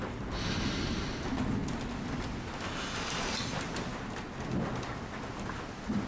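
Rain falling steadily, with a couple of brief louder swells of noise, about a second in and around the middle.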